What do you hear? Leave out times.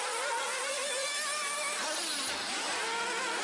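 Several 1/8-scale nitro buggies' small two-stroke glow engines racing together. Their high-pitched whines overlap, rising and falling as they rev and ease off.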